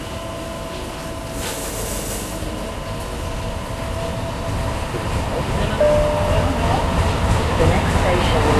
interior underground subway metro train several stations
interior, station, train, tunnel, light-rail, arrives, travel, travelling, underground, arrive, departing, departs, arrival, leaves, leaving, subway, field-recording, metro